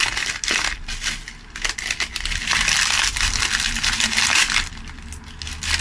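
Tissue paper being unwrapped by hand, rustling and crinkling in an irregular run of rustles that is busiest through the middle, with a few sharper crackles.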